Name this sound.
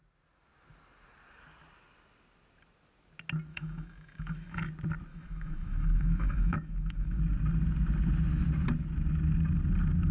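wind noise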